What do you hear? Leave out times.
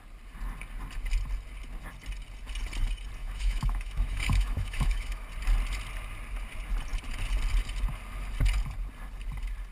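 Downhill mountain bike ridden fast over a rocky dirt trail: wind buffeting a helmet-mounted camera, tyres rumbling over dirt and rock, and the bike rattling with sharp knocks from hits.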